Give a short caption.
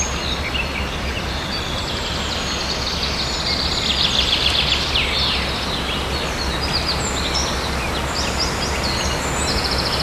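Wild songbirds singing.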